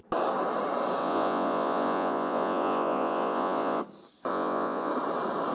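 Steady hiss of a gas burner flame heating a steel bowl in which plastic tactile switches are burning off, broken by a short gap about four seconds in.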